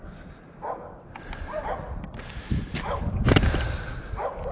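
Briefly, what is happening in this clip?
Short animal calls and whines, repeated on and off, over scattered sharp knocks and handling noise.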